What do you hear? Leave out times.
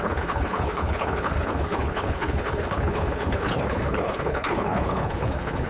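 The T-25 tractor's two-cylinder air-cooled diesel engine is running at idle with an even, rhythmic clatter.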